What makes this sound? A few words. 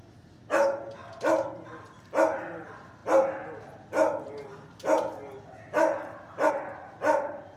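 dog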